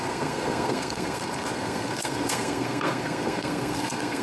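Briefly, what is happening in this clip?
Scissors cutting into a soft rubber squeeze toy with a cream filling: a few faint, spaced-out snips and clicks of the blades.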